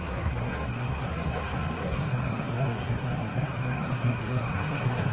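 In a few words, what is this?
excavator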